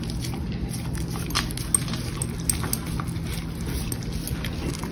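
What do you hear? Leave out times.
Small dog gnawing kernels off a corn cob: irregular crunching bites with sharp little clicks of teeth, over a faint steady low hum.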